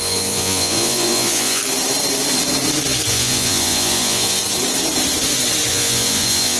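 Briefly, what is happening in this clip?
Bissell PowerForce bagless upright vacuum running on carpet while it is pushed back and forth: a steady motor whine with rushing air, its lower pitch wavering slightly.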